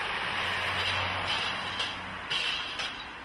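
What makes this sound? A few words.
inline skates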